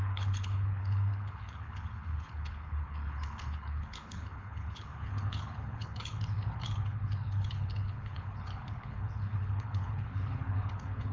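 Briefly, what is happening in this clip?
Irregular metallic clicks and clinks of a highway-peg bracket and its bolts being worked into place on a motorcycle frame, over a low hum that swells and fades.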